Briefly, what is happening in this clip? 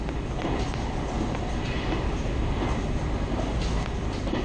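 Passenger train running, heard from inside the car: a steady low rumble of wheels on rails, with scattered clicks over the rail joints.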